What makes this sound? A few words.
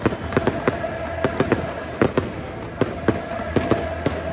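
fireworks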